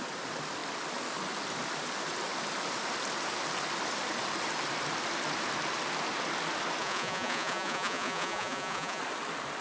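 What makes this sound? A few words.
creek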